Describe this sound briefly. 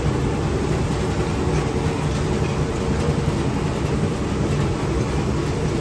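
Fish deboner (meat-bone separator) running steadily with a low, even machine hum as it presses chicken meat through its perforated drum, separating the meat from bone and skin.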